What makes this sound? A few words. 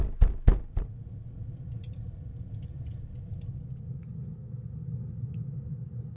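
kneading meat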